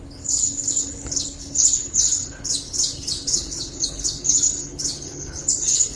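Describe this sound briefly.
Blue-crowned hanging parrot (serindit) calling non-stop.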